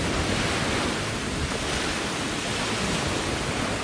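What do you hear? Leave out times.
Wind gusting over the microphone in a low, uneven rumble, over a steady wash of small waves breaking on the beach.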